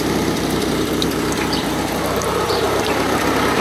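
Steady low engine hum, like a vehicle idling close by, with a steady hiss like running water over it and a few faint ticks.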